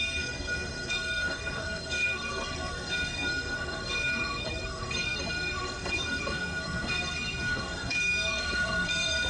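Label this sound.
locomotive bell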